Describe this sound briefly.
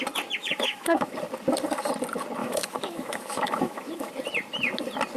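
Chickens clucking in short runs of quick calls, a few times over, with small clicks and scrapes of fingers on a steel plate.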